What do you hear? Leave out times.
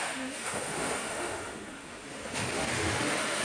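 Small waves washing in on a sandy beach.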